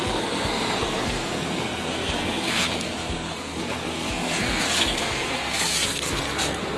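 Surf breaking and washing over a pebble beach, a steady rushing sound that swells a little in places, with wind rumbling on the microphone.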